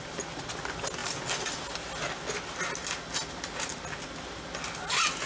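Hands handling a fabric fly-rod case: light rustling and small scattered clicks, with one louder scrape about five seconds in.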